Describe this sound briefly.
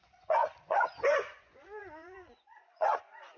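A herding dog barking at sheep in short, sharp barks, about twenty of them, some single and some in quick runs of two to five.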